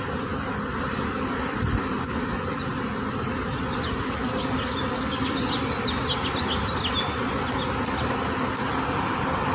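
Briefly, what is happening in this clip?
Swarm of honeybees buzzing steadily around an open hive box as the clustered swarm moves down off its branch into the hive.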